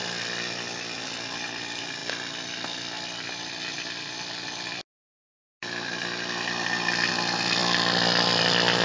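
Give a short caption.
HVAC rotary vacuum pump running steadily with an even motor hum while it evacuates the refrigerant lines, the micron gauge falling below 200 microns toward a deep vacuum.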